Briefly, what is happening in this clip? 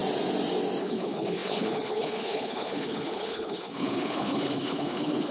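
Steady hiss of compressed-air spraying in a metal workshop, over a steady machine hum.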